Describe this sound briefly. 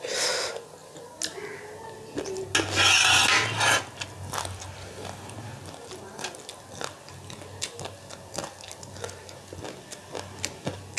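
Close-up eating sounds: a steel spoon clinks and scrapes against a tray while crunchy chatpate, a spicy puffed-rice snack, is eaten.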